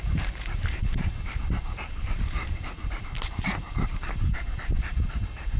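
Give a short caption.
A small dog digging into a rodent burrow with its head in the hole: paws scraping the earth in short irregular bursts, with panting and snuffling into the hole.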